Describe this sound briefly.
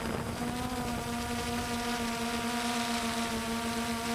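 Quadcopter motors and propellers buzzing steadily, heard close up from the camera mounted on the drone.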